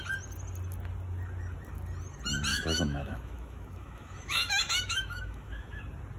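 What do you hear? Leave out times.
Australian king parrot calling.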